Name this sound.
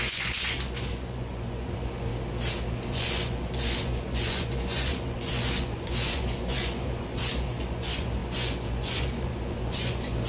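spray can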